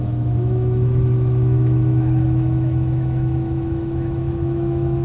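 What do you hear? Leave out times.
Jet airliner's engines running at low taxi power, heard inside the cabin: a steady low hum with a tone that slowly rises in pitch.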